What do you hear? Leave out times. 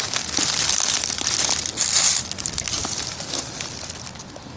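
Footsteps crunching through dry leaf litter at a walking pace.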